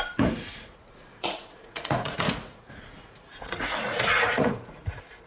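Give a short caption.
A security-camera DVR being handled on a wooden workbench: its plastic lid is set down and the open sheet-metal chassis is tilted and turned. This gives a string of separate knocks, clicks and clatters.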